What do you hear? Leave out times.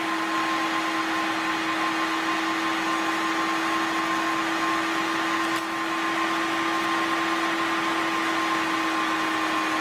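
Steady whine and hum inside a truck's cabin while driving.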